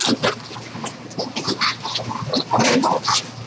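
Scattered rustling and clicking handling noises with faint, indistinct voices in the background, the loudest burst about two and a half seconds in.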